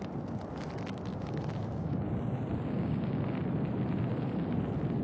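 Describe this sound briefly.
Prairie grass fire burning through dead, matted grass: a dense, steady rush of flames with sharp crackling.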